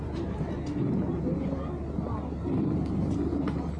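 Indistinct conversation of passing pedestrians, with a few footsteps on the paved path.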